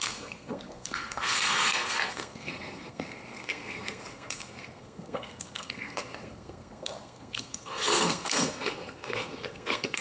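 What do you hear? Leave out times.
Close-miked eating: chewing mouthfuls of rice and braised beef rib, with chopsticks clicking and scraping against a ceramic rice bowl in many short sharp ticks.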